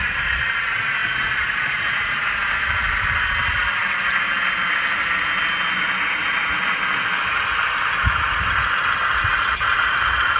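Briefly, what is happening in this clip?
Model railway diesel locomotive and its coaches running along the track: a steady whirring hiss from the motor and the wheels on the rails.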